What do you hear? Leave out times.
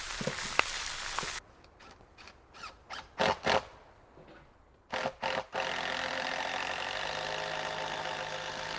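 Vegetables sizzling on a hot pan over a wood fire: a steady frying hiss with a few sharp clicks.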